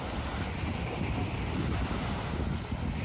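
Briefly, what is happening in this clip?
Crickets chirring faintly.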